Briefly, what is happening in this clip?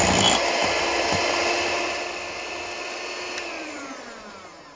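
Handheld electric whisk starting up with a click and whipping cream in a glass measuring jug, a steady motor whine.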